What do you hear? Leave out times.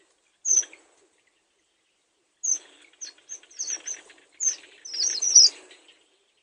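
Irregular bursts of short high-pitched cheeps from bittern nestlings in the nest, with soft rustling of nest grass under some of them.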